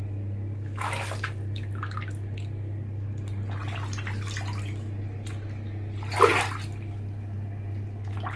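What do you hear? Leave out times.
Bathwater splashing and sloshing around feet in canvas Converse sneakers as they move in a bathtub, in scattered short splashes.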